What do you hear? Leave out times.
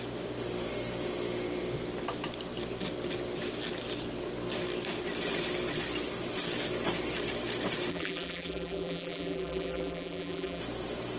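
Industrial straight-stitch sewing machine running with a steady hum, with a few short clicks.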